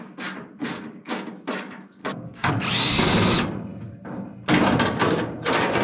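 DeWalt 18V cordless drill driving out a mounting screw, its motor whining for about a second some two and a half seconds in. It is set among runs of sharp clicks, slower at first and then denser near the end.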